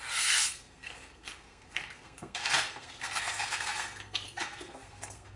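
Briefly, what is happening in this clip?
A clear plastic package being handled and opened.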